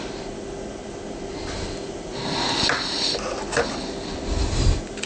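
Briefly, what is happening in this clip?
Hands handling a stylus and its cardboard tube packaging: scattered sharp clicks and taps, one dull thump, and short scrapes of cardboard as the tube is opened and a cardboard insert slid out, over a faint steady hum.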